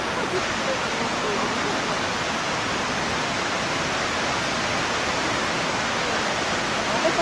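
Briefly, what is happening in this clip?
Rushing water of a cascading mountain stream, a steady, even rush.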